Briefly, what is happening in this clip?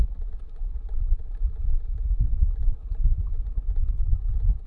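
Wind buffeting the microphone: a loud, uneven low rumble that rises and falls with the gusts.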